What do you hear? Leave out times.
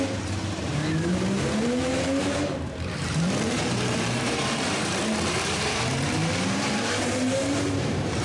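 Several demolition derby cars and small trucks running together, their engines repeatedly revving up and dropping back as they accelerate and back off.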